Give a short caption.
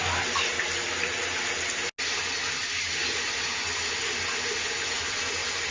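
Hand-held shower head spraying a steady stream of water over a wet cat and onto the bathtub.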